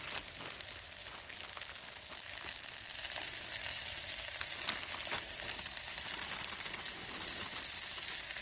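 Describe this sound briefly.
Summer sausage frying in butter in an aluminium Swedish army mess kit pot.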